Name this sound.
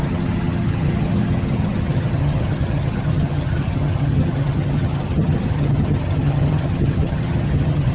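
engine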